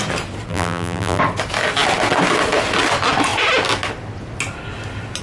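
Polystyrene foam takeout clamshell being handled and moved, its foam giving a dense run of short clicks and scrapes, heaviest in the middle couple of seconds.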